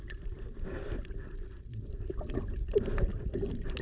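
Water noise heard underwater, muffled and low, from a swimmer moving through the water: a steady low rumble with scattered short clicks and gurgles.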